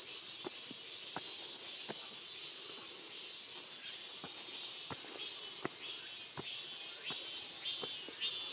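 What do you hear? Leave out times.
A steady, high summer insect chorus fills the forest.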